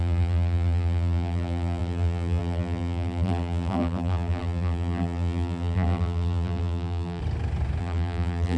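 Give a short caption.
Diesel engines of farm tractors and a Hyundai 210 tracked excavator running steadily with a low drone. A few scattered clanks sound over it.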